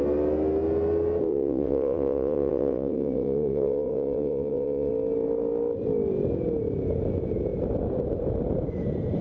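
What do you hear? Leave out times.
Kawasaki Ninja 250 with an aftermarket Hedon exhaust, heard from on board.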